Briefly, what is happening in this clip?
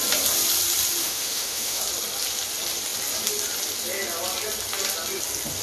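Chopped onions and green chillies sizzling in hot oil in a frying pan, a steady hiss, with a couple of light clicks.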